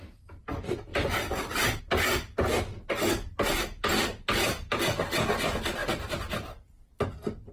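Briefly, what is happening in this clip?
Small flat bar (hive-tool type), its edge sharpened and used as a scraper, scraping old glue residue and stuck bits of wood off wooden strips: runs of quick rasping strokes with short pauses between.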